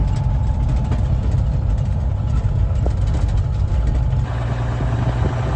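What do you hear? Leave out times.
Semi-truck diesel engine running with a steady low drone, heard from inside the cab while driving.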